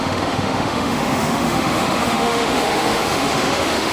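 Small ride-on live-steam locomotive running past, with a rapid, even pulsing from its exhaust and running gear.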